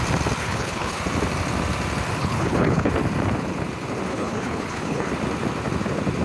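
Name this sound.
tractor engine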